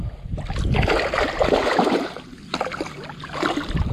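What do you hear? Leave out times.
Hooked speckled trout thrashing at the surface beside a kayak as it is played and netted, with repeated bursts of splashing and water sloshing.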